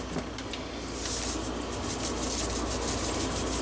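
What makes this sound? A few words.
pouring salt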